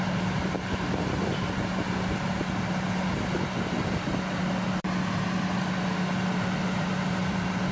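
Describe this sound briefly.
Fire engine idling: a steady, unbroken engine hum.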